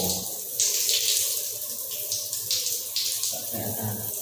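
Rain shower head spraying water onto a tiled floor, an uneven hiss of falling water. It is fed by gravity from a rooftop water tank with no booster pump.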